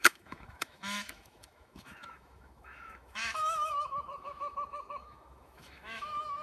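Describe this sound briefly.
A Finnish Spitz bays at a peacock.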